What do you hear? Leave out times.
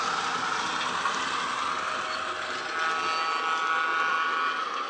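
Diesel shunter engine sound from a DCC sound decoder, played through the small speaker of a Triang model dock shunter as it runs, mixed with the running noise of a rake of model wagons on the track.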